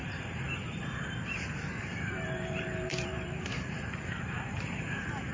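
Steady outdoor background rumble, heard while moving along an open road bridge, with faint scattered bird calls. A steady two-note tone sounds for a little over a second just before the middle, and there is a single click about two and a half seconds in.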